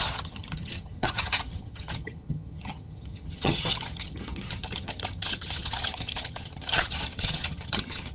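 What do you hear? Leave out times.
Panini Contenders football card box being opened and its foil card packs torn open: cardboard lid and flaps handled, foil wrappers ripped and crinkled. Scattered sharp clicks and knocks.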